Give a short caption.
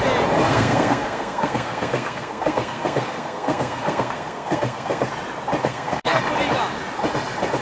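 A passenger express train running past at close range on the next track: a steady rush and rumble of coaches and wheels, with a recurring clickety-clack as the wheels cross rail joints.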